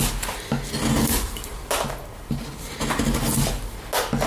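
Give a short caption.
Carving knife cutting into wood.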